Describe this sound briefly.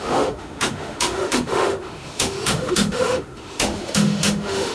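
Small magnetic balls clicking and snapping together as they are handled, pulled apart and pressed into place.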